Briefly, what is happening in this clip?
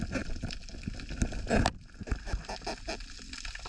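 Seawater sloshing and gurgling around a diver hunting lobsters at night, with irregular splashes and knocks.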